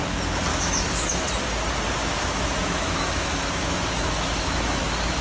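Steady city rain falling, an even hiss over a low rumble, with a few brief high chirps about half a second in and again near the middle.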